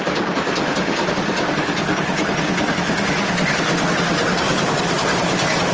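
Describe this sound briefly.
Passenger train of three-axle Umbauwagen coaches hauled by the class 38 (Prussian P8) steam locomotive 38 2267.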